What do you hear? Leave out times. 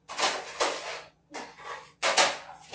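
A run of knocks, bumps and clatters of things being handled in a kitchen, like a cupboard or door being opened and shut.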